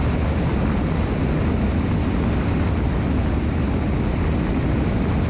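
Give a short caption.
Cessna 172 single-engine light aircraft in flight: a steady engine and propeller drone under a constant rush of air over the wing-mounted camera's microphone.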